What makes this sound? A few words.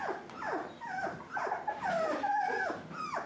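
puppy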